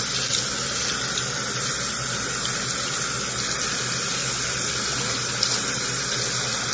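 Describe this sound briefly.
Tap water running in a steady stream onto wet hair and into a stainless steel sink while fingers scrub the hair.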